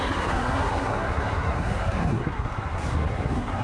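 Motorcycle engine running as the bike pulls away and rides along the road, heard from the rider's seat with a steady rush of wind and road noise. The engine sound dips briefly about halfway through.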